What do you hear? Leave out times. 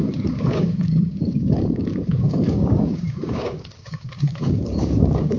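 Rumbling, irregular noise on a moving handheld microphone, with scattered knocks, as from wind and handling while the camera moves along the bank.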